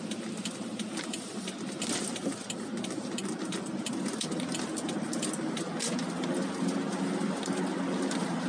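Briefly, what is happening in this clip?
Car interior sound: a quiet idle with scattered small clicks and rattles while stopped.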